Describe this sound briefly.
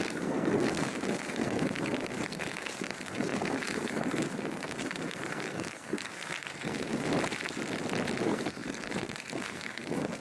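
Wind buffeting the microphone in loud gusts, with rain pattering throughout.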